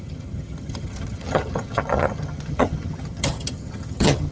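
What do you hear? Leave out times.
Items being handled and set down on a wooden table: scattered knocks and clinks of bottles, cans and glasses.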